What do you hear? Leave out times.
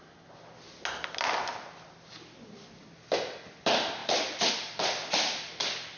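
A series of sharp taps and knocks, like hard objects set down or handled.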